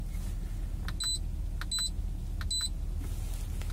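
Nissan Elgrand E51 dash display's key beeps: four short high-pitched beeps, each with a faint click, as the arrow key is pressed to scroll down the settings menu.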